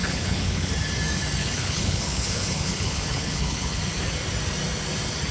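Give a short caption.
Freight train's boxcars and tank cars rolling past close by: a steady low rumble of wheels on rail.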